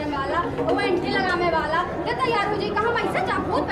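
Speech only: several voices talking over each other.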